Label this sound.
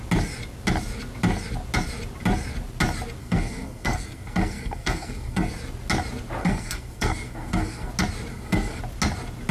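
knife sharpener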